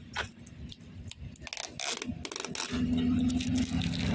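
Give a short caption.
Light scraping and crackling as the brown strips across a pickup bed are handled and pulled.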